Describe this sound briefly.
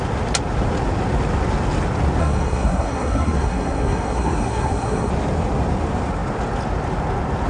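Steady low road and engine rumble inside a moving car's cabin.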